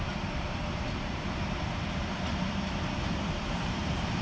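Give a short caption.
EP1M electric locomotive approaching through a station, its low rumble slowly growing louder.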